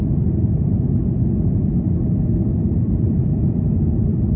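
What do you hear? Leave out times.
Boeing 737-800 cabin noise during takeoff: the steady, loud, low rumble of its CFM56 turbofan engines at high thrust mixed with airflow, heard from inside the passenger cabin.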